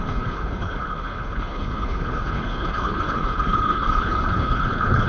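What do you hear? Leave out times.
Motorcycle riding along, heard from the rider's own microphone: the engine's steady running note over a low wind rumble.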